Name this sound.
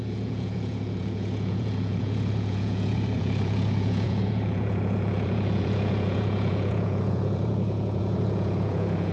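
engine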